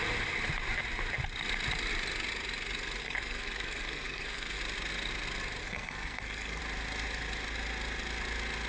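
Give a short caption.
Go-kart engine running hard on track, heard from on board, its pitch rising and falling as the kart speeds up out of corners and slows into them. A few sharp knocks now and then.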